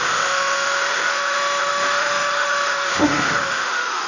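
Electric hand drill running at a steady whine as it bores a small pilot hole into a metal shaft. About three seconds in there is a click, and the motor winds down with its pitch falling.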